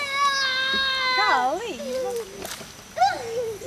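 A young child's wordless voice holding one long high note, then sliding up and down in pitch, with a second short wavering stretch near the end.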